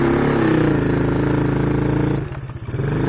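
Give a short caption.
Small motorcycle engine under way.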